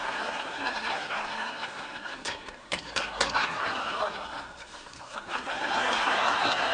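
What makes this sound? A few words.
audience laughter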